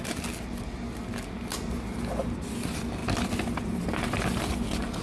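Thin paper and tissue wrapping rustling and crinkling as a small folded instruction leaflet is pulled out and handled, with one sharp tap a little under two seconds in and a few louder crackles over the second half.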